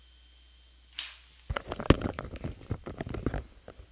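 Irregular clicks, taps and rustling close to the microphone, starting about one and a half seconds in after a brief rustle; before that only a faint low hum.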